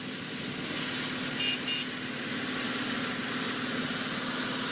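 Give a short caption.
John Deere tractor pulling an air seeder drill, engine running steadily under load with a steady hiss from the machinery.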